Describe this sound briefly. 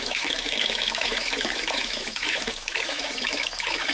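Dense crinkling and rustling of thin plastic bags worn as gloves, with small clicks as hands sort roasted fruit halves in a woven basket.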